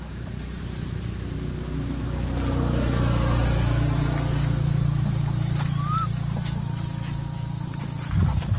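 A macaque gives a loud, shrill scream near the end that cuts off abruptly, after a low rumble swells and fades in the background.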